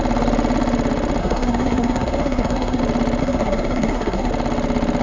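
Small Suzuki outboard motor on a fishing kayak running steadily at trolling speed, an even drone with a fast, fine pulse.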